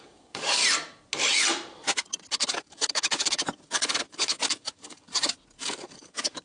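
Flat hand file scraping along the machined edges of a thin sheet-metal bracket: three slower strokes, then many short, quick strokes as the footage is sped up.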